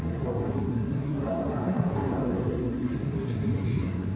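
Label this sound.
train horn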